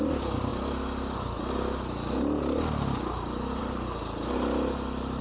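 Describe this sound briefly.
Dirt bike engine running while riding, the revs rising and falling as the throttle opens and closes.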